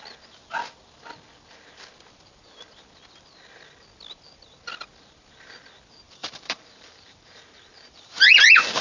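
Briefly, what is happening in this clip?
Cockatiels and budgerigars calling.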